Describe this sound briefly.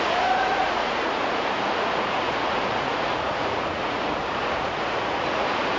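Steady rushing noise of wind and distant white water in a deep river gorge.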